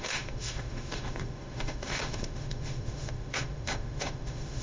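A deck of tarot cards being shuffled by hand: irregular soft card clicks and slaps, with a few sharper snaps every second or two.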